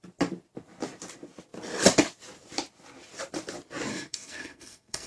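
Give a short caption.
A cardboard retail box being cut open with a utility knife and unpacked: small clicks and scrapes of the blade and cardboard.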